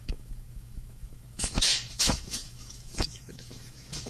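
A handful of sharp knocks and clunks from objects being handled on a table, the loudest a little under two seconds in and another just after three seconds, over a low steady hum.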